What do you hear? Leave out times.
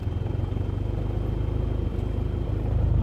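Light single-engine aircraft's piston engine and propeller running on the ground, heard from inside the cockpit.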